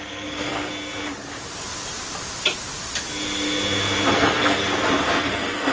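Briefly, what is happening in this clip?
Bosch Logixx WFT2800 washer-dryer's drum motor whining steadily as it tumbles the wash load.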